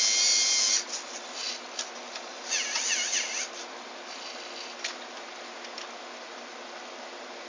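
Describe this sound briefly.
Small Lego Mindstorms electric motors whirring through plastic gear trains as the robotic CD-changer arm moves.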